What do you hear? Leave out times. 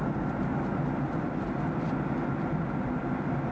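Steady cabin noise of an airliner in flight: an even, low rush of engines and airflow heard from inside the passenger cabin.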